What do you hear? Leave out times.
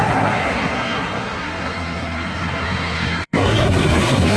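A van driving past on the road, its tyre and engine noise fading away; after a cut, a tractor's engine running steadily with a deep drone, heard from close behind as it hauls a trolley loaded with sand.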